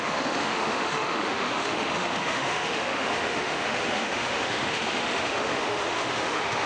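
MTH O-gauge model subway train running on its track, giving a steady, even noise of motor and wheels.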